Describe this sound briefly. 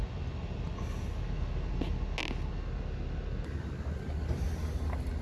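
Steady low road and engine rumble heard from inside a moving vehicle at highway speed.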